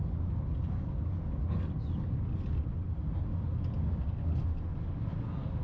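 Steady low rumble of the Budapest Castle Hill Funicular car running along its inclined track, heard from inside the cabin.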